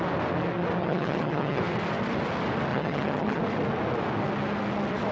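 Cobra CB radio receiver putting out a loud, steady rush of band static, with faint wavering tones under the noise.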